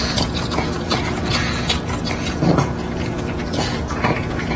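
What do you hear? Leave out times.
Pug eating from its food bowl.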